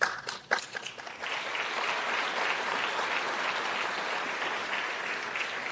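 Audience applauding: a few scattered claps at first, then steady applause from about one and a half seconds in, dying away near the end.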